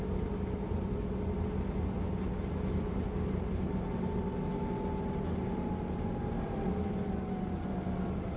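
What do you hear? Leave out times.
Bus 37026 heard from inside the saloon while under way.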